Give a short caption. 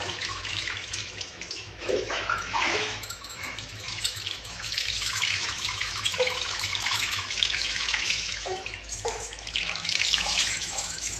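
Water poured from a plastic mug over a baby's back, splashing off skin and hands onto a tiled floor while the back is rubbed. The pouring comes in uneven spurts, louder and softer as the flow changes.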